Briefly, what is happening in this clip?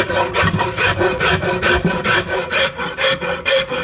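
Long metal file rasping along a wooden axe handle, shaping it with a steady run of quick back-and-forth strokes.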